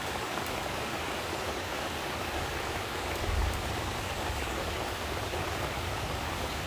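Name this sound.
rain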